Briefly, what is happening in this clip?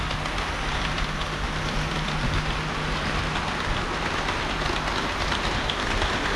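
HO-scale model diesel railcars running on sectional track.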